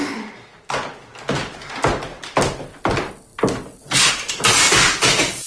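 Footsteps on a hard floor: a string of sharp taps, about two a second, that cuts off suddenly near the end.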